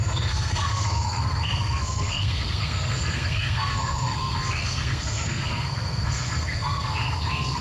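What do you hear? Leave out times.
Tropical forest ambience: a steady high insect drone.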